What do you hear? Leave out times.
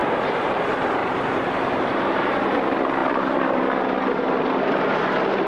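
Formation of C-130 Hercules turboprop tankers and a helicopter flying past, a mix of propeller and rotor drone.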